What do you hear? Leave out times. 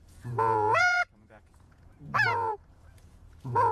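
Canada goose honking.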